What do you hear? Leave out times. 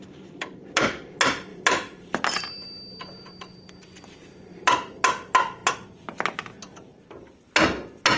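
Groups of sharp hammer or mallet blows on a wrench, breaking loose the 17 mm caliper bracket bolts on a 2004 Honda Civic's front brake.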